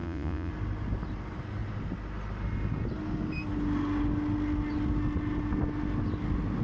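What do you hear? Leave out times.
Case skid steer's diesel engine running steadily under the cab while the joystick raises the loader arms.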